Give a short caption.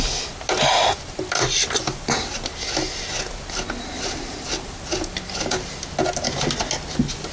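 Irregular hard-plastic clicks, taps and scrapes from a Dyson Airblade's fan housing as it is handled and pried at to get it open.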